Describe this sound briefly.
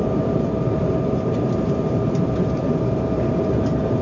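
Cabin noise of an Embraer E190 rolling on the ground: a steady turbofan whine over a low rumble.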